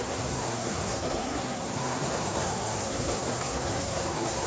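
Shallow stream water rushing steadily over rocks, close to the microphone.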